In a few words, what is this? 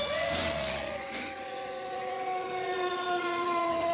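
fire siren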